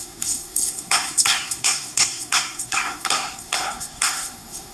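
Metal spoon scraping and tapping against an enamel baking pan while pressing ground-meat mixture into loaf shape: a run of short light clicks, about three a second, stopping a little after three and a half seconds in.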